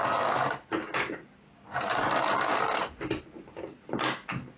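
Short bursts of a small whirring, ticking mechanism, four in a row, with a single sharp click a little after four seconds in.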